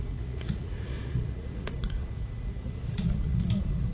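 Clicks of a computer mouse and keyboard: a few single clicks, then a quick cluster of them near the end, over a low steady hum.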